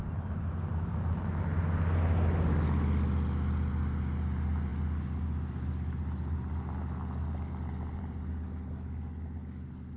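A motor vehicle passing by: its engine noise swells to a peak about two seconds in, drops in pitch as it goes past, then fades slowly.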